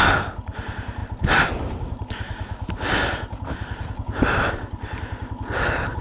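Heavy breathing close to the microphone, a loud breath about every second and a half, over a motorcycle engine running with a steady, rapid low pulse.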